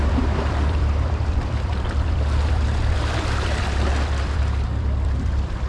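Wind rumbling on the microphone over a steady wash of surf against the rocks, easing off near the end.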